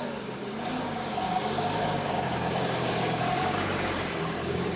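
Isuzu Elf dump truck's diesel engine running under load as the truck crawls close past over a rutted, muddy track, the engine note wavering slightly. A steady higher whine sits over the engine from about a second in until near four seconds.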